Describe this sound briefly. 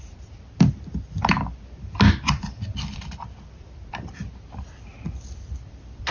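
Close handling sounds of paper crafting: scattered sharp clicks, taps and short rustles as a glue stick is worked on a paper wreath and sequins are picked from a plastic case.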